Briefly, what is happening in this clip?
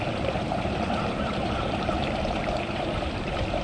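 Shallow stream water running and trickling steadily over mud and grass.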